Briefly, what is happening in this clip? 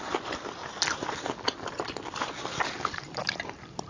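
Close-miked chewing and crunching of a sesame-coated glutinous pumpkin cake, with many small crisp crackles as the crust is bitten and chewed.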